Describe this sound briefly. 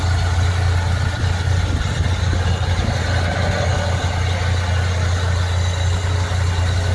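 1951 Ford F-1's flathead engine idling steadily.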